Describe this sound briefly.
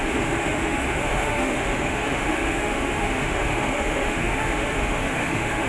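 Cremation furnace running with the coffin burning inside: the burners and fans make a steady, even rushing noise with a faint hum, unchanging throughout.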